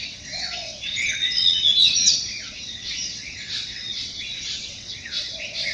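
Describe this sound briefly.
Morning chorus of many small birds chirping and twittering.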